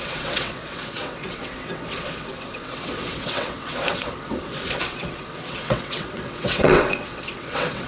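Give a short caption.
Hands kneading ground beef and stuffing mix in a glass bowl.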